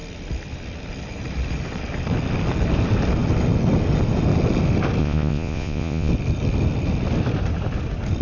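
Wind buffeting the camera microphone and mountain-bike tyres rumbling over the trail on a downhill run, growing louder from about one and a half seconds in.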